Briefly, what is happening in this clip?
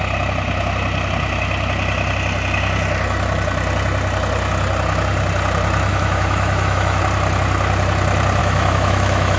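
Tractor engine idling steadily with a low, regular throb.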